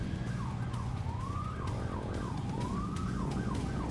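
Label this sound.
police siren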